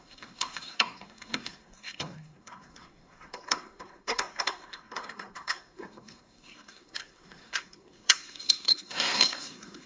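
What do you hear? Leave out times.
Small clicks, taps and rustles of gloved hands fitting a plastic trim bracket and driving in its screw on a motorcycle front fork.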